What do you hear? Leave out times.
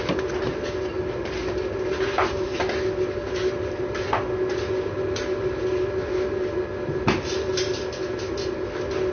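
Arc welding on steel bars: a steady electric hum with a crackling arc and scattered sharp pops.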